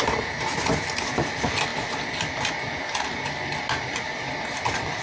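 Light taps, clicks and rustles of heavy cardstock being handled and pressed into place, with one sharper click about four seconds in.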